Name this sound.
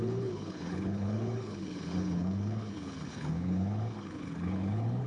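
vehicle engine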